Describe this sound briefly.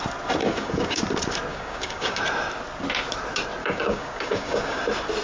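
Hand screwdriver working screws out of the sheet-metal mounting of a lathe's control unit: scattered small metallic clicks and scrapes.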